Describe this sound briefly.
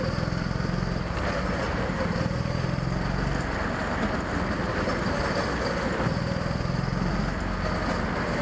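A go-kart's small engine, heard on board while lapping. Its pitch swells and dips gently as the kart accelerates and lifts through the corners, over a steady low rumble.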